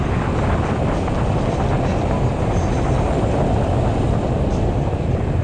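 Steady, loud rush of wind buffeting the microphone, mixed with road rumble, while riding a Ninebot Z10 electric unicycle.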